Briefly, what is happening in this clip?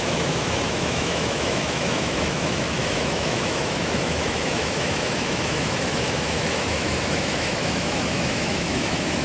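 Steady rush of a waterfall and white water pouring through a rocky gorge.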